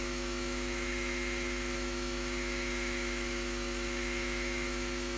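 Steady electrical mains hum and buzz from the church sound system, a few steady tones holding at one level.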